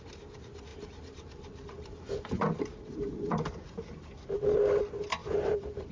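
Sporadic small clicks, knocks and scraping of hardware being handled and fitted at the starter: a lock washer and nut going onto the starter's cable stud. The clicks start about two seconds in and crowd together over the last couple of seconds, over a faint steady hum.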